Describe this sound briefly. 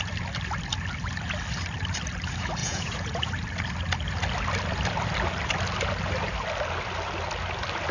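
Shallow water flowing and trickling steadily, with a few brief crunches from chewing grilled eel.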